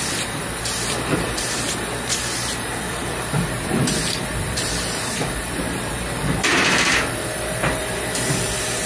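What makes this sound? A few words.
spray can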